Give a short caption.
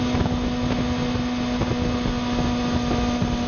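Kawasaki ZX-6R's inline-four engine running steadily at highway cruising speed, with wind noise over the microphone.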